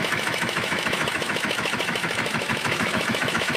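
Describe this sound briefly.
Fishing boat's engine idling, a fast, even chugging beat.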